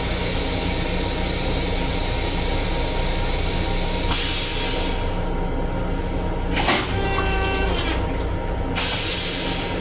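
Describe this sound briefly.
LIRR M7 railcar toilet flushing.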